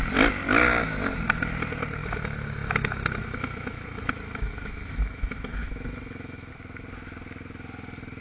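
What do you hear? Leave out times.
Dirt bike engine under way, revs rising and dropping several times as the rider accelerates, with knocks and rattles from rough ground.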